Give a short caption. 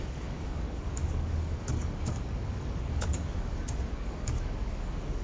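Computer keyboard being typed on: irregular single key clicks as a password is entered, over a low steady hum.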